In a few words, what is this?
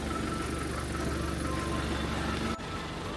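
bus engine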